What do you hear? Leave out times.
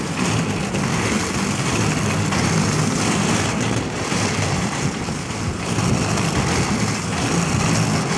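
Steady rushing noise of inline skates rolling over asphalt.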